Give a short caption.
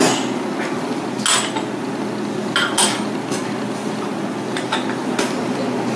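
Porcelain clinking as lids are set on small lidded porcelain cups on their saucers: about five short, bright clinks.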